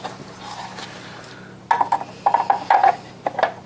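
Quick series of sharp plastic clicks and knocks as a Drill Doctor 500X drill bit sharpener and its chuck are handled and repositioned, starting about halfway through after a quiet start. A faint steady low hum sits underneath.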